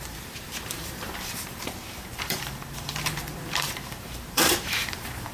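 Clear plastic bagging film being folded and smoothed by hand over a breather cloth on a workbench: a few light crinkles and taps, with one sharper click a little under four and a half seconds in.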